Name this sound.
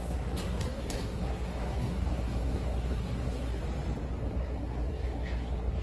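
subway train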